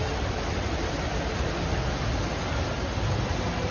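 Fountain water falling and splashing steadily into its basin.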